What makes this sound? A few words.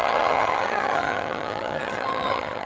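balloon pop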